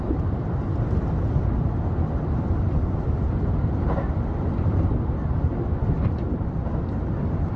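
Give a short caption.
Kintetsu electric express train running at speed, heard from inside behind the driver's cab: a steady rumble of wheels on rails and running gear, with a few faint clicks here and there.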